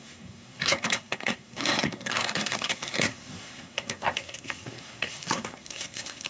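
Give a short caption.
Hair dryer blowing steadily, drying the wet watercolour paint.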